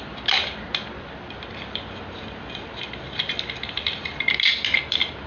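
A small screwdriver unscrewing a metal screw from a red plastic part, making scattered metallic clicks and light scraping. There is a sharper click a little under half a second in and a quicker cluster of clicks near the end.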